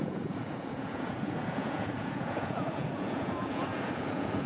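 Steady rush of ocean surf, with wind buffeting the microphone.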